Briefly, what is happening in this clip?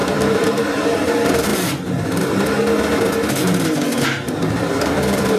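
Electric centrifugal juicer running while carrot pieces are pressed down its feed chute, its motor whine sagging and rising in pitch with the load.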